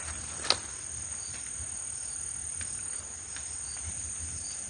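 Insects trilling steadily in two high-pitched bands. A few faint footsteps crunch on dry leaf litter, with one sharp snap about half a second in.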